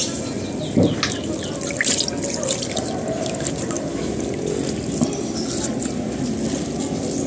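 Water dripping and trickling, with a couple of sharper drops or small splashes about a half and one and a half seconds in.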